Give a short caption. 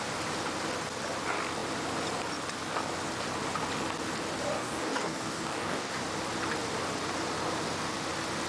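Steady rush of splashing, churning seawater as a fishing net full of fish is hauled in alongside a fishing boat.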